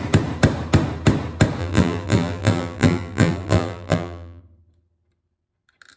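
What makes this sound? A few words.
hammer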